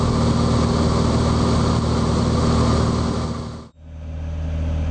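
Cessna 182's piston engine and propeller droning steadily in cruise flight. The sound cuts out briefly about four seconds in and comes back duller, as heard from inside the cabin.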